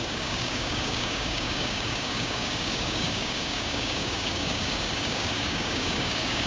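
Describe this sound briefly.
A car driving through heavy rain on a soaked road, heard from inside the cabin: a steady hiss of rain on the body and tyres on standing water, with a low rumble of engine and road noise underneath.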